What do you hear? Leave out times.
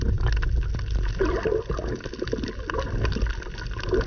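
Muffled rush and gurgle of water moving around an underwater GoPro as a diver swims over a reef, with a steady low rumble and scattered small clicks.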